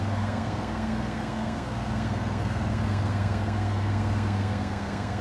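Electric fan running: a steady low hum with an even rush of air noise.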